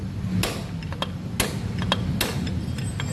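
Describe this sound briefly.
A hammer striking a steel drift rod held against the gear shaft in the open final-drive gear case of a Yamaha X-Ride scooter.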